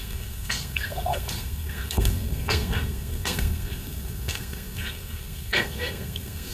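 Light handling noises while paint stripper is brushed on and poured: scattered clicks and taps from the brush, a paper cup and a bottle, with one sharp knock about two seconds in.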